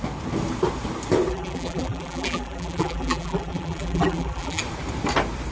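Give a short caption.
Scattered light clicks and knocks at irregular intervals.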